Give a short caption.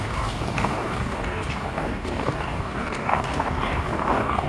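Outdoor city ambience.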